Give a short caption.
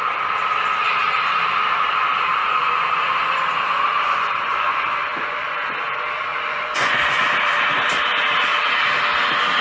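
Model railway trains running on the layout.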